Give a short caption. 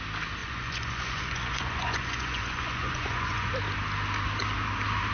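Steyr tractor's diesel engine running steadily while it pulls a reversible plough across the field, a constant low drone with scattered light clicks and ticks over it.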